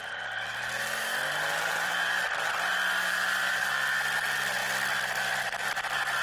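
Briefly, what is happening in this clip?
Motorcycle engine heard on board at speed, its revs rising and falling as the rider accelerates, brakes and shifts gears.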